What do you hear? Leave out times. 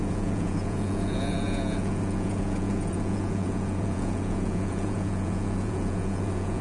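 A road vehicle's engine and tyre noise, heard from inside the vehicle while it cruises at a steady speed along a paved road: an even low drone with no change in pace.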